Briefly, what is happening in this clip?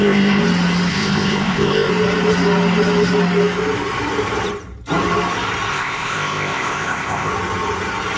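KitchenAid mini immersion blender running down in a metal tumbler, blending blueberries, yogurt and milk into a smoothie.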